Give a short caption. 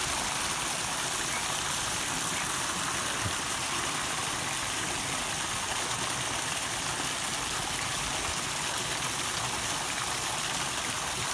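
Running water, a steady even rush.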